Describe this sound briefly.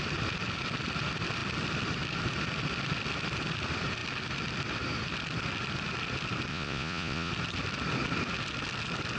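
Motorcycle running at road speed, with a steady rush of wind on the microphone.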